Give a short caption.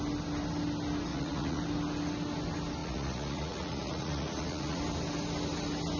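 Meccanotecnica Aster 180 book-sewing machine running steadily: a continuous mechanical hum with a constant tone.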